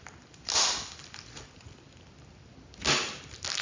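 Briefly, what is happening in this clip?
Hands kneading, stretching and pressing soft, foamy slime, making irregular sticky crackles and squelches with short pauses between handfuls.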